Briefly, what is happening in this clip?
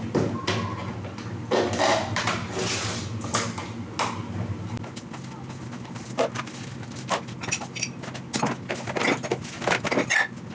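Dishes being washed by hand.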